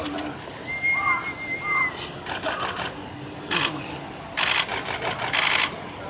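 Small birds calling with short chirps and a thin steady whistle, then, from about halfway through, several bursts of rapid clicking rasps, which are the loudest sounds.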